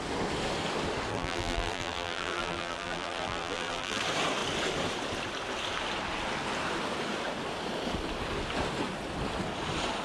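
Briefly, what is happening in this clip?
Sea waves washing on a rocky shore, with wind rumbling on the microphone.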